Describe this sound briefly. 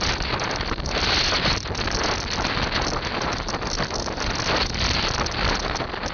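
Kite buggy rolling fast across a sandy, shelly beach: a loud, steady rush of wind buffeting the buggy-mounted camera's microphone, mixed with the rumble of the wheels over the sand.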